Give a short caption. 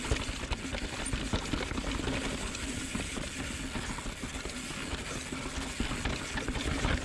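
A mountain bike descending a rocky dirt trail: tyres rolling and crunching over loose dirt and stones, with the bike rattling and wind noise on a helmet or bar-mounted action camera.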